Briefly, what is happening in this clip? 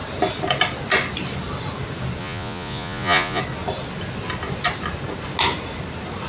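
Light clicks and taps of plastic and metal pump parts being handled and fitted together on a mini hand air pump.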